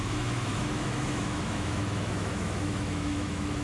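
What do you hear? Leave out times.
Royal Enfield Himalayan's 411 cc single-cylinder engine running steadily at low speed while the motorcycle rides onto and along a ferry's car deck. Two sharp knocks come late on.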